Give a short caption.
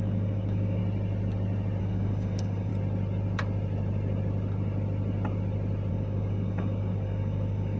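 2000 Toyota Tacoma's 2.7-litre four-cylinder engine at cold fast idle just after a 0°F cold start, running steadily at about 1,500 rpm, heard from inside the cab.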